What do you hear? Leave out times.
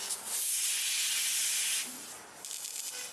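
OREE fiber laser cutting head hissing with its assist gas while cutting countersunk holes in thick steel plate.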